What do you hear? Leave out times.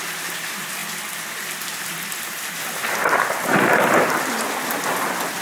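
Steady rain mixed with small hailstones pattering on wet concrete and a roof.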